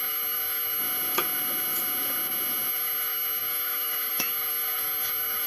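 Steady electrical hum and hiss of a quiet room, with a sharp click about a second in and a fainter one later: a fork touching a plastic takeout container.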